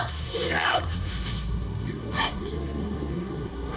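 Three short vocal cries that rise and fall in pitch, two close together in the first second and a third about two seconds in, over a steady low hum.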